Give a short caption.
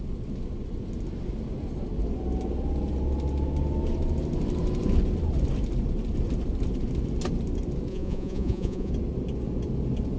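Daihatsu Terios heard from inside the cabin while driving: a steady low engine and road-noise rumble.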